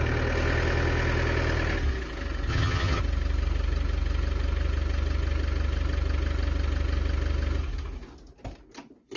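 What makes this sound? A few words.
engine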